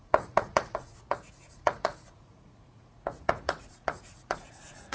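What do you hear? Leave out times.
Writing on a classroom board, likely the drawing of a table.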